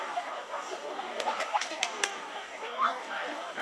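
Background chatter of many voices talking at once, with a few sharp clicks about halfway through.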